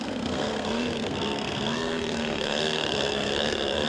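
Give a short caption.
RC MXS aerobatic plane's engine and propeller.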